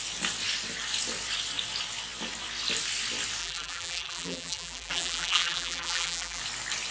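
Chicken in a thin green gravy sizzling and bubbling in a nonstick wok, a steady hiss, while a wooden spoon stirs it and knocks and scrapes faintly against the pan now and then.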